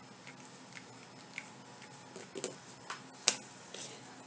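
Scattered light clicks and ticks from hot-gluing craft work: a hot glue gun is used and craft materials are handled on the work surface. The sharpest click comes about three and a half seconds in.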